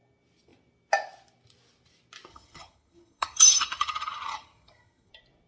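Emptied metal tomato cans being handled: a sharp metal knock about half a second in, then a louder clatter with a brief metallic ringing about three seconds in, followed by a few faint clicks.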